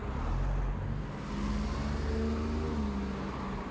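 A minivan driving past close by on the street: engine hum and tyre noise, loudest about half a second in, then the engine note falls slightly as it moves off.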